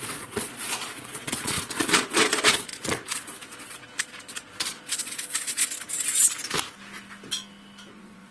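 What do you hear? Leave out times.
A coiled steel band saw blade handled in gloved hands: the thin metal rattles, clinks and scrapes.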